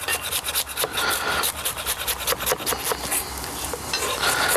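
Chef's knife rapidly cutting kohlrabi into julienne strips on a wooden chopping board, a quick, steady run of strokes as the blade knocks onto the wood.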